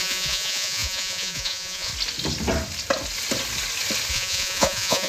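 Chicken curry sizzling in a steel cooking pot, a steady hiss with small crackles, and a few light clicks of a knife against the pot.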